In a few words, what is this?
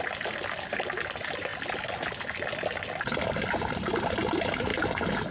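water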